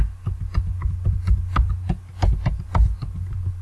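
Typing on a computer keyboard: a quick, irregular run of key clicks as a username and password are entered, over a steady low hum.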